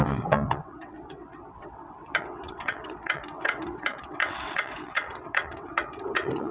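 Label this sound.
ratchet wrench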